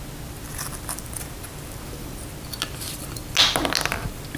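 A hot sauce bottle being shaken and handled over a plate of fried chicken and greens: faint soft ticks and rustles, then one sharp click about three and a half seconds in, with a smaller click just after.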